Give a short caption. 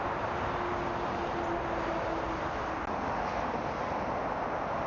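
Steady jet engine noise from a twin-engine airliner climbing away after takeoff, an even rushing sound with no change in level.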